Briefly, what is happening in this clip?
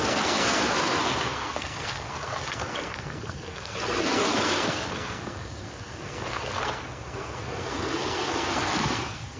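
Small Gulf of Mexico waves washing gently on the beach.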